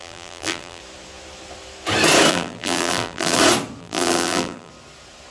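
Handheld power tool run in four short bursts of about half a second each, driving bolts while a fender is fitted to a car body. A single sharp click comes about a second before the bursts.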